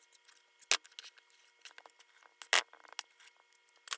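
A utensil scraping and knocking against a metal baking pan while mashed potatoes are spread and smoothed: a few sharp knocks, the loudest near three seconds in, among softer clicks.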